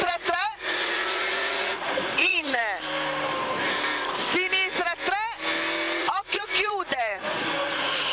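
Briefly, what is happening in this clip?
Rover 216 rally car's engine heard from inside the cabin, revving up and dropping sharply again and again through quick gear changes and downshifts between corners. Between the revs are short stretches at steady revs.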